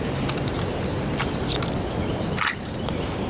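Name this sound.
drill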